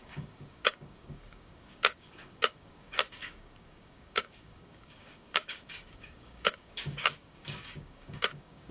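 Irregular sharp clicks, about fifteen over ten seconds with no steady rhythm, and a few soft low thumps among them.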